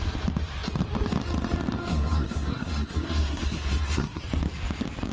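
Aerial firework shells bursting in rapid, overlapping succession: a continuous barrage of booms with no gaps between them.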